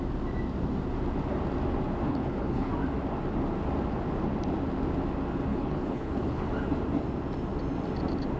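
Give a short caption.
Steady rumble of a diesel railcar running along the track, heard from inside the carriage, with a few rail clicks.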